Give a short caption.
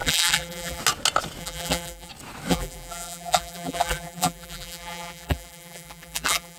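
Scattered sharp clicks and knocks.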